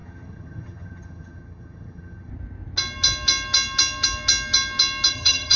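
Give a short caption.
A Norfolk Southern diesel freight train running by with a steady low rumble.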